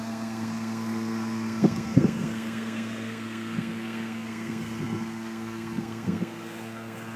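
A steady machine hum of a few fixed pitches, with a cluster of short knocks about two seconds in and a few softer knocks after.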